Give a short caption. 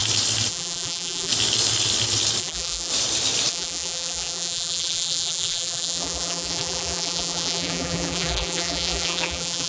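Water running steadily, with a low hum beneath it.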